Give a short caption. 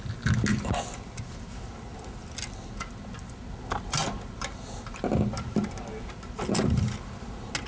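Screwdriver turning the terminal screws of an occupancy-sensor light switch while its wires are fastened, with scattered small clicks, scrapes and soft handling knocks.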